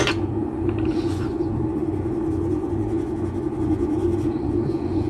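Coloured pencil rubbing on paper, shading in a drawing, with a light click just after the start and a low steady hum underneath.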